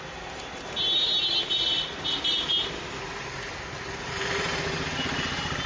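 Road traffic: a vehicle horn honks in a quick string of toots about a second in, then a motor vehicle runs close by near the end.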